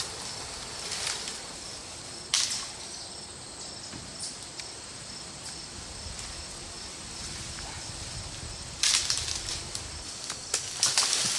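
Cut brush and branches being pulled and broken by hand: a sharp snap about two and a half seconds in, then louder rustling and cracking of leafy branches near the end, over a steady high chirring of insects.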